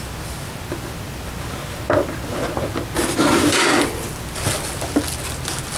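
Handling noises on a tabletop: a single light knock about one and a half seconds in as the doll is set down on the table, then a short burst of rustling and scraping near the middle, followed by a few small clicks as the cardboard box is handled.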